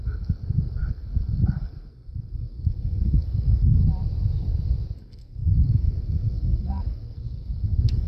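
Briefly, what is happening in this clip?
Wind buffeting the microphone in uneven gusts.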